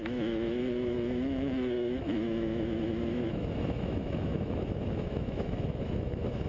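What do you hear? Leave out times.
1985 Honda CR500's two-stroke single-cylinder engine under race load, heard from on board the bike.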